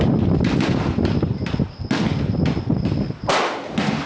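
Several gunshots from other shooters' rifles, sharp reports a second or less apart with a short echo after each. The loudest comes about three and a half seconds in.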